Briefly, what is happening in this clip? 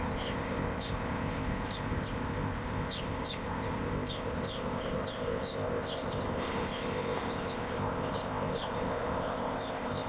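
Class 158 diesel multiple unit's underfloor diesel engines running as the train moves away, the engine note fading steadily. Small birds chirp throughout.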